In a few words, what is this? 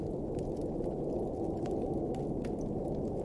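fireplace fire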